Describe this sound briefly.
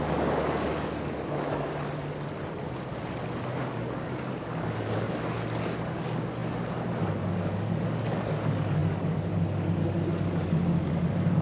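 Powerboat engines running with a steady low drone over waves washing and wind buffeting the microphone.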